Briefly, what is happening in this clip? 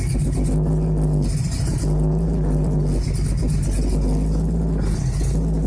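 A nitrous-equipped classic car's engine running, heard from inside the cabin and distorted in the recording.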